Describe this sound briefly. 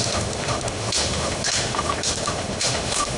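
Sausage sizzling in a skillet on a camp stove, with a spatula scraping and tapping the pan in frequent sharp clicks as it is stirred.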